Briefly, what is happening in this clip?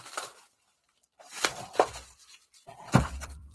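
Bubble wrap and plastic packaging rustling and crinkling in short bursts as items in a box are handled, with a few sharp clicks.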